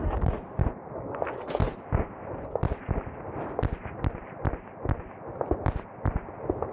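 Kalashnikov USA KR-103 rifle in 7.62×39 firing a rapid string of about a dozen shots, some in quick pairs and others up to a second apart.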